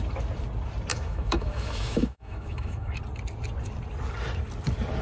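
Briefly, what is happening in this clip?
Hose-clamp pliers and rubber coolant hoses being worked off the metal pipes of a transmission cooler: a few sharp clicks of clamp and tool handling over a low steady rumble.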